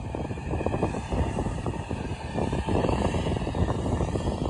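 Jet airliner's engines at takeoff power on its takeoff roll, a steady low rumble across the airfield that grows a little louder about three seconds in.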